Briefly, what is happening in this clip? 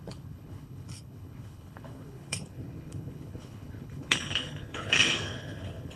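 Wood fire crackling with a few sharp pops.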